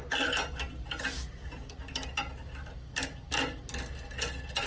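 Irregular small metal clicks and taps as a threaded barrel sensor with its retaining nuts is handled and fitted onto the end of a flexible gooseneck arm.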